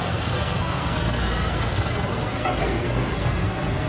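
Road traffic going past: the steady engine noise of motorbikes and other vehicles on the street.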